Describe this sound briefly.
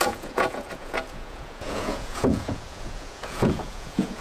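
Drawknife shaving a wooden board: a fast, even run of rasping strokes as curls of wood peel off.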